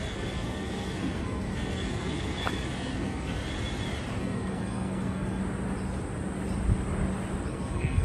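Steady outdoor background rumble, with faint high whistling tones that come and go in the first half and two low thumps near the end.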